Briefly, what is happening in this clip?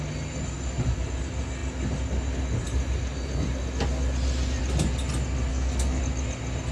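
Passenger train coaches rolling out of a station and gathering speed, heard from inside a coach doorway: a steady low rumble of wheels on rail that grows slightly louder.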